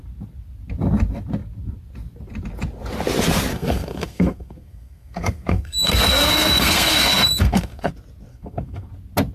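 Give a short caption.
Light clicks and knocks of a plastic trim panel being fitted by hand.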